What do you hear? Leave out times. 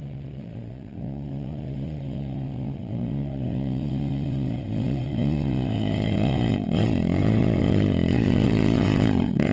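Off-road motorcycle climbing a hillside toward the listener, its engine revving up and down with the throttle and growing steadily louder as it nears.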